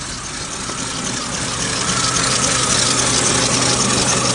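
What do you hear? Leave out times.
Citroen Xsara Picasso's 1.8-litre four-cylinder petrol engine (EW7J4) idling.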